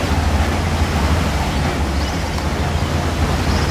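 Outdoor background on a golf course: a steady low rumble under an even hiss, with faint bird chirps three times.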